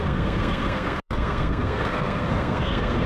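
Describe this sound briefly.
Riding noise from a Yamaha R15 V3's 155 cc single-cylinder engine, with tyre roar and wind buffeting on a helmet-mounted camera, in town traffic.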